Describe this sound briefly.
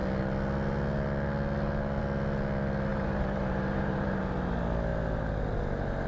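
Paramotor engine and propeller running steadily in flight.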